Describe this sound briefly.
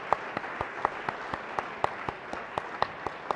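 Audience applauding.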